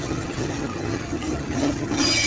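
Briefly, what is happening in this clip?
Container freight train rolling past on steel rails: a steady low rumble of the wagons, with thin high-pitched wheel squeals coming and going.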